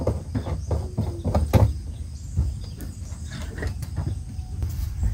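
Scattered small knocks, clicks and creaks from hands working inside the plastic cockpit of a whitewater kayak, pulling at its foam outfitting, over a low rumble of wind on the microphone. A louder scrape begins right at the end.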